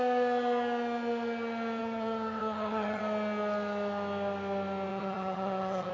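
Federal Signal electromechanical outdoor warning siren during a full-alert test, its single tone sliding slowly and steadily lower in pitch and loudness as it winds down at the end of the alert.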